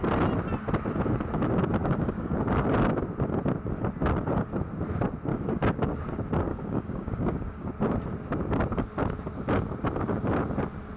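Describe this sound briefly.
Wind buffeting the phone's microphone from a vehicle travelling at highway speed, over steady road and engine noise, with gusty surges that come and go.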